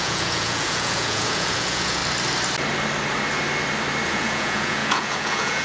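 Gas turbine of a twin-turbine garden pulling tractor starting up: a steady loud whoosh with a low hum, joined about halfway by a thin steady high tone, then a click and a whine that begins to rise at the very end as the turbine spools up.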